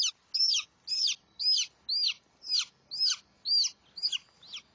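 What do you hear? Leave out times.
Baby chick peeping loudly.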